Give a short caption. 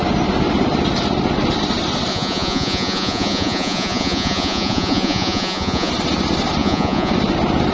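Homemade bench circular saw with a large blade ripping sengon (albizia) wood, its drive running steadily throughout.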